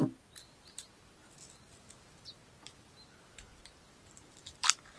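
Foil lid being picked at and peeled off a small frozen Yakult bottle: faint crinkles and small clicks, with a sharper crackle about four and a half seconds in.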